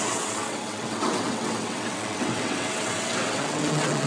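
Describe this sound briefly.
Saturno 2 cardboard-processing machine running.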